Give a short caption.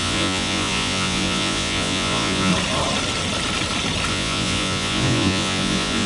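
Floured white snapper fillets frying in hot oil in a cast-iron skillet: a steady sizzle.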